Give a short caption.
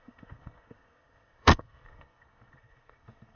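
Mountain bike rattling and knocking as it rolls down a rough, leaf-strewn forest trail.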